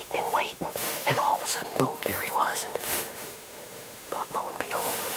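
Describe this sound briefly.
A man whispering in a low, hushed voice, on and off.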